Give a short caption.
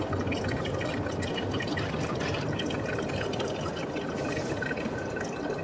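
Hot water poured in a thin stream from a gooseneck kettle onto the wet coffee grounds in a paper-lined Hario V60 dripper, with brewed coffee trickling and dripping through the filter into the vessel below.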